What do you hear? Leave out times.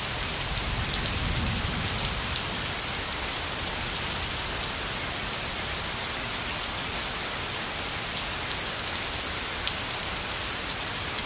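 Steady rainstorm, the rain falling evenly.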